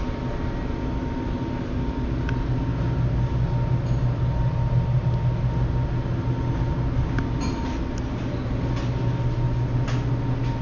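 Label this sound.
machinery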